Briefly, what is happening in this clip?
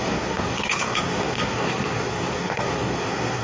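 Cat meowing over and over in short, quick calls, with a few sharp clicks in between.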